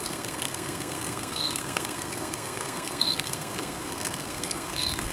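Flowing river water rushing steadily, with a bird giving three short high chirps evenly spaced less than two seconds apart.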